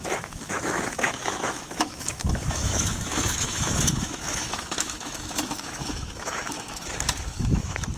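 Footsteps crunching on dry gravelly dirt, with scattered crackling from a gasoline-soaked lawn mower burning close by. A low rumble runs through the middle.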